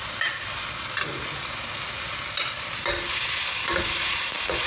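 Metal spatula clinking and scraping against a black iron wok as chicken is slid into it. About three seconds in, a loud sizzle swells up as the chicken hits the hot oil, with the spatula still clinking through it.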